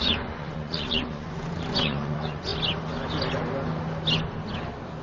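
Small birds chirping: short, high chirps that drop in pitch, repeated every half second to a second, over a faint low steady hum.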